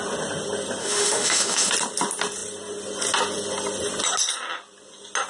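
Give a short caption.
A metal utensil clinking and scraping against a ceramic bowl while stirring garlic butter with parsley: scattered sharp clicks in small clusters with pauses between, over a steady low hum.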